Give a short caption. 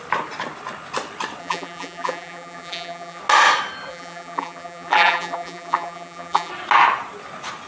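Meat cleaver chopping garlic on a wooden cutting board: a run of irregular knocks of the blade on the board.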